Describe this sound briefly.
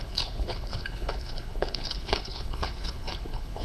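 Close-miked chewing and biting of fried fish and rice.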